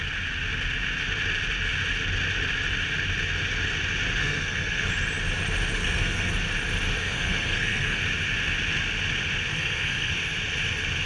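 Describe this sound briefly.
Steady wind and road noise on a helmet-mounted camera on a BMW R1200GS motorcycle riding at a constant speed, with the low drone of its flat-twin engine underneath.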